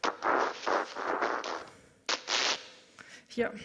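Cochlear-implant simulation of a spoken sentence, processed through very few channels, so the voice turns into hissing, noise-like syllables that are hard to understand. One phrase plays in the first half, and a short burst of hiss follows.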